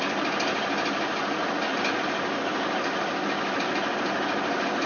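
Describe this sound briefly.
A steady mechanical drone, like an idling engine, with several held tones, unchanging throughout; a few faint high ticks sound over it.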